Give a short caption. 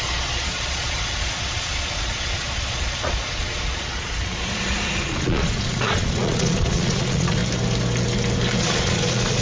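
Bacon sizzling as raw strips are laid into a hot cast-iron skillet.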